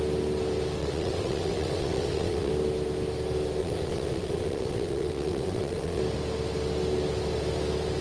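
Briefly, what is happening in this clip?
Cessna 172R's four-cylinder Lycoming engine and propeller droning steadily, heard inside the cabin.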